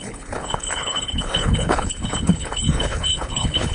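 Kangal dog being walked on a metal chain leash over brick paving: an irregular run of footsteps and chain clinks, two to three a second.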